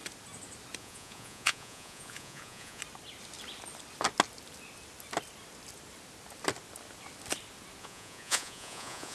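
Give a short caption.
Irregular light clicks and taps from hands working an opened cacao pod, pulling out its wet, pulp-covered seeds and dropping them onto banana leaves. There is no steady sound, only scattered short handling noises.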